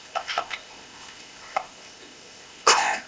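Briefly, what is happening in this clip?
Stainless-steel serving spoons and ladles clinking and scraping against steel pots and plates as curry and rice are dished out, in a string of sharp clinks.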